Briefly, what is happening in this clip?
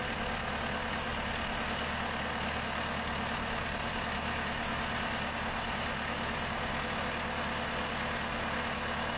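JCB Teleskid compact track loader's diesel engine running steadily while its telescopic boom raises a framed wall.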